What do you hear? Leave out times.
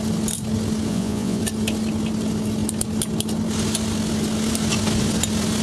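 Small engine of a Kalmo GC-K300 slope mower running steadily.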